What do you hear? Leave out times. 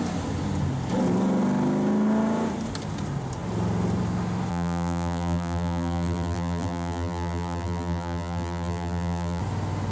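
Holden VZ Commodore SS V8 heard from inside the cabin. It starts near idle.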